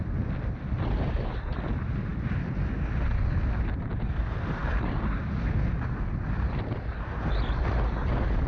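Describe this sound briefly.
Wind buffeting a GoPro Hero 5's microphone at skiing speed, a loud steady rumble.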